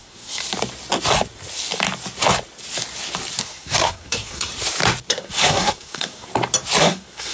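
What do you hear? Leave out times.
Fluffy slime being kneaded, squeezed and folded by hand.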